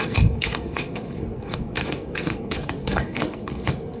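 Tarot cards being shuffled by hand, a faint irregular run of soft card clicks and slaps, a few a second. Near the end a card is drawn and laid on the wooden desk.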